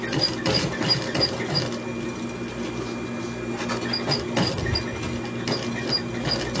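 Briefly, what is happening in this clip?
Industrial sewing machine stitching a velcro strip onto fabric in several short runs.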